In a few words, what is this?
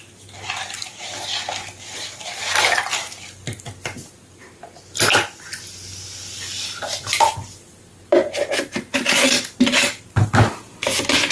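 liquid pouring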